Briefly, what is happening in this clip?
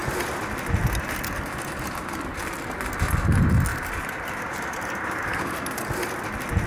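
A metal shopping cart rolling and rattling over pavement amid street noise, with a few low thumps of wind on the microphone.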